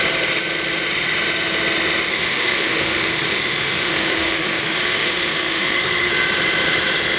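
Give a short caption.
Grizzly G0513 bandsaw with a 1-inch carbide resaw blade running and slowly cutting a hard hickory board lengthwise, a steady machine sound with a few steady tones over it.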